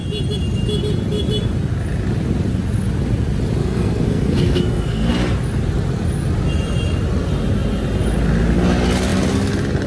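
A vehicle travelling along a city road: a steady, dense low rumble of engine and road noise with traffic around it, and a pitched engine sound rising briefly near the end.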